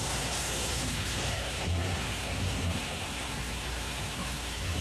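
Strips of beef for pepper steak sizzling steadily in a frying pan, an even hiss with a couple of faint knocks.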